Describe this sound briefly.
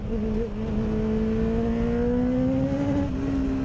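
Honda CBR650R's inline-four engine pulling away from idle. The revs rise steeply with brief dips at gear changes, hold steady while cruising.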